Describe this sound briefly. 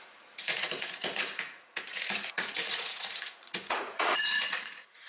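Brittle dalgona honeycomb toffee cracking and crunching as a muddler crushes it, with crumpled parchment paper rustling.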